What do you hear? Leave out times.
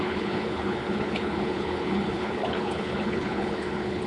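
Water trickling and bubbling in a turtle tank, over a steady hum, typical of an aquarium filter running.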